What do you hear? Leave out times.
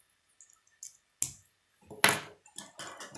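K'nex plastic parts clicking and clattering as they are snapped together by hand and picked from a pile, in irregular bursts with short pauses. Now and then a sharper knock as a piece is set down on the wooden table.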